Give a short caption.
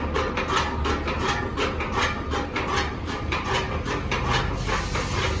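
A Ganga Super chaff cutter turning over.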